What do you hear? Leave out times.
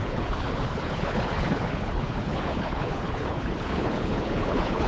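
Sea waves washing onto the shore.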